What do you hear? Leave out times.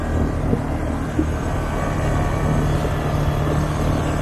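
Quad bike (ATV) engine running at a steady speed while being ridden, an even hum that holds without revving up or down.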